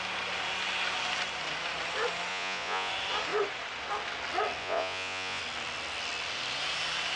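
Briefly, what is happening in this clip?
A machine's engine running steadily with slight changes in speed.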